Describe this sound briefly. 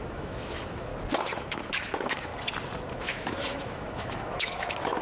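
Tennis ball struck by rackets and bouncing on a hard court during a rally.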